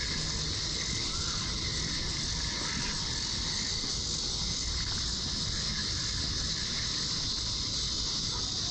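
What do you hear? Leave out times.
Steady, high-pitched chorus of insects, crickets or similar, running without a break over a low rumble.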